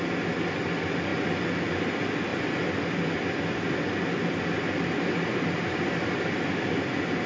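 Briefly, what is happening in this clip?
Jet engine and cockpit airflow heard from inside the cockpit of a jet in flight: a steady rushing hiss with a faint constant whine, unchanging throughout.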